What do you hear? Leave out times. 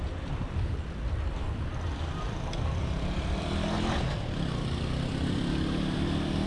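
Wind and road rumble on a GoPro's microphone as a mountain bike rolls along asphalt, with a motorcycle engine running close ahead.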